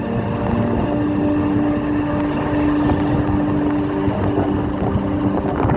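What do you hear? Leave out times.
Motorcycle engine running while riding along.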